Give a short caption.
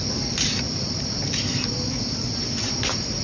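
Crickets chirring steadily, with scattered sharp clicks of a blade cutting through bean greens and stems.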